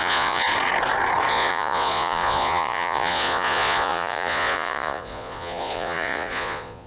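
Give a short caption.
Aerosol can of Great Stuff Gaps & Cracks expanding polyurethane foam spraying through its straw nozzle.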